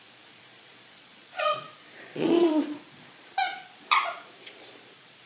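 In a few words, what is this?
squeaky toy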